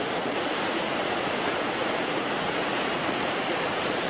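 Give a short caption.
Steady rush of a mountain brook tumbling over rocks and a waterfall pouring into a pool.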